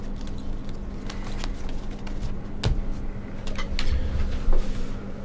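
Trading cards being handled on a table: scattered clicks and soft taps, with sharper clicks about two and a half seconds in and again about a second later.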